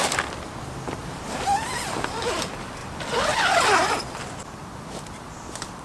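Zipper on the insect-mesh door of a car awning tent being zipped closed in three pulls, each with a gliding pitch; the zipping stops about four seconds in.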